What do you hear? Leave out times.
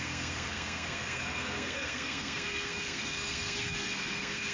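Motor of cleaning equipment running steadily, a loud even drone with a thin high whine held throughout.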